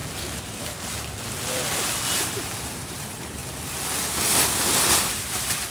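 A rustling hiss that swells and fades, loudest about one and a half seconds in and again near the end.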